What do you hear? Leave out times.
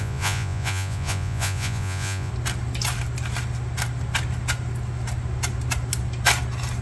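Crushed Flamin' Hot chip crumbs crunching and rustling as an egg-washed egg roll is pressed and rolled in them by hand, in many short, irregular crackles.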